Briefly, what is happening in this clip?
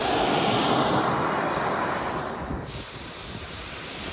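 Miniature jet turbine engine on an RC monster truck running hard: a steady jet whine and rush that sweeps down and back up in pitch as the truck drives past.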